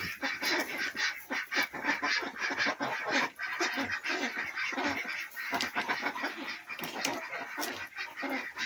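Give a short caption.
A flock of chickens clucking and calling: many short calls overlapping.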